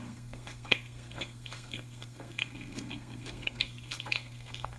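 A person chewing a mouthful of food close to the microphone, with his mouth closed: soft smacks and clicks at irregular moments, the sharpest about a second in.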